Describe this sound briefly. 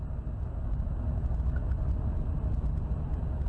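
Dashcam audio from a car on the road.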